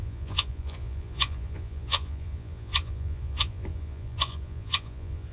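Baby Alive doll sucking on its pacifier: about eight short, soft sucking clicks, evenly spaced at roughly one every 0.7 seconds.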